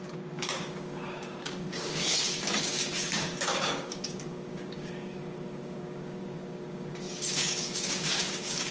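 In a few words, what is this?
power tool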